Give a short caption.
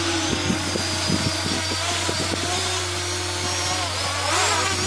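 Parrot Anafi quadcopter's propellers whining as it flies low past.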